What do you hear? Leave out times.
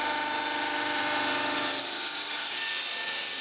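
Water-cooled circular diamond blade of a stone bridge saw cutting through a stone slab.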